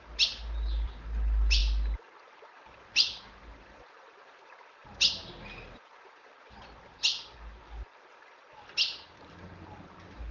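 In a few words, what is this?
ultramarine grosbeak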